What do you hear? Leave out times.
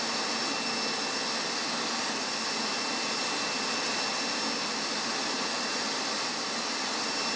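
Hoover MAXExtract SteamVac Dual V carpet extractor running, its suction motor drawing through the hose and hand tool held on wet carpet: a steady rushing noise with a high, even whine.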